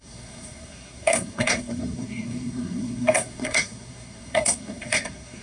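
Ceiling fan's pull-chain switch clicking in three pairs of sharp clicks about a second and a half apart. A steady low motor hum comes in with the first pair and drops a little at the second, as the fan steps through its speeds.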